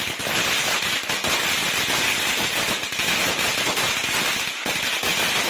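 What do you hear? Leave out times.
A long string of red firecrackers going off in a rapid, continuous crackle of bangs.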